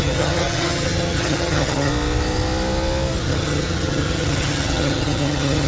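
Ducati Panigale V4 SP2's 1,103 cc Desmosedici Stradale V4 engine pulling steadily at speed on the road, heard from onboard under heavy wind rush on the microphone. The note climbs slightly, then eases back a little about halfway through.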